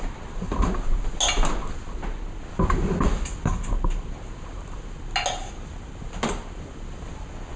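Metal spoon clinking and scraping against a glass measuring cup while melted chocolate is spooned into paper cupcake liners: a handful of light knocks, the sharpest about three and a half seconds in.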